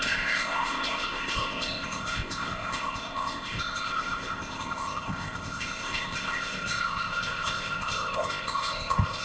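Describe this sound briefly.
Many cowbells hung from the necks of a herd of cows ring continuously as the cattle walk past, their clanging tones overlapping into a steady jangle.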